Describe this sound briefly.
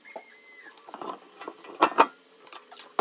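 Scattered knocks, taps and scraping of a wooden cutting board being cleared, lifted and set down against a stainless-steel sink.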